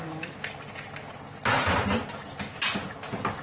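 Kitchen utensils and pots clattering: four sharp clinks and knocks, the loudest about one and a half seconds in, over a low steady background.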